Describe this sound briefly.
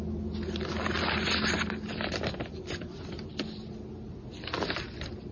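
Paper pages of a spiral-bound songbook being leafed through, rustling and crinkling.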